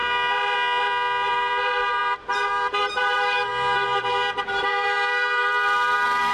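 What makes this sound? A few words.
car horn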